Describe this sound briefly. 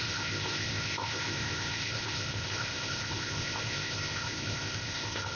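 Sliced onions frying in oil in a pot, a steady sizzle.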